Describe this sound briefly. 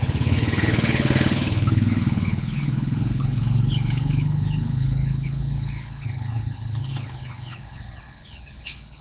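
Hens foraging.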